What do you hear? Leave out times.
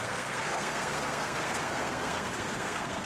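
Ford F-350 Super Duty pickup truck running with a low steady engine hum.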